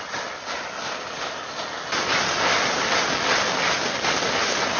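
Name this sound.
rice straw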